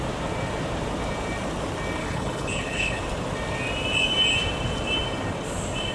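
City buses running and manoeuvring in a switchback bus terminal, with a steady engine and traffic hum. A reversing bus's back-up alarm beeps repeatedly, and from about three seconds in a louder, higher beeping comes in short groups.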